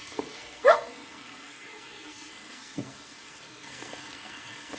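Bathroom sink faucet running, the stream splashing over a rubber shark hand puppet and into the basin. A short rising squeak sounds about a second in.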